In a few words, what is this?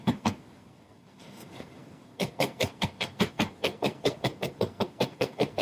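felting needle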